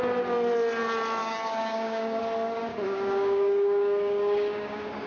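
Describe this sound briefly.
Endurance race cars, Le Mans prototypes and GT cars, driving past one after another at racing speed. Their engine notes overlap continuously and rise and fall in pitch as each car approaches and goes by.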